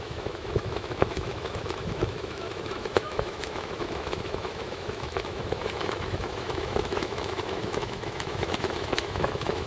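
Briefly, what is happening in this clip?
Steady wind noise buffeting the camera microphone, with scattered sharp clicks and crackles.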